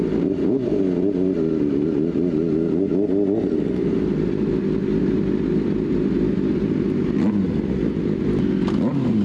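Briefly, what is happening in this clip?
Tuned 2023 Kawasaki Ninja ZX-4RR's inline-four engine running loud.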